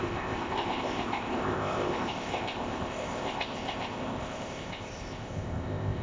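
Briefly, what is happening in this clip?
A train running past on curved track, with steel wheels squealing high and clattering over the rail joints.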